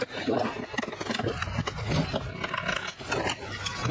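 Scattered light clicks and clinks of small metal engine parts being handled and tapped during an engine teardown, with faint murmured voices underneath.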